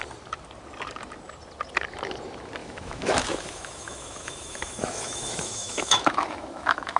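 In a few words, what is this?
fishing reel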